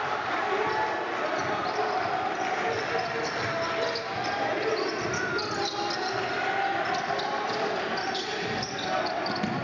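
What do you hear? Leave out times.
Basketball bouncing on a hardwood gym floor as it is dribbled, over the echoing chatter of voices in the gym.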